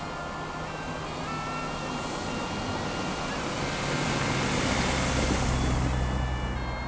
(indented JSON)
{
  "title": "Hukou Township, Hsinchu County - high-speed railroads",
  "date": "2017-08-12 17:34:00",
  "description": "Near high-speed railroads, traffic sound, birds sound, Suona, Zoom H6XY",
  "latitude": "24.88",
  "longitude": "121.07",
  "altitude": "146",
  "timezone": "Asia/Taipei"
}